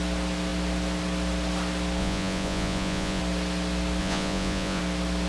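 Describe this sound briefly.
Steady electrical mains hum: a low buzz with several fainter overtones above it, unchanging.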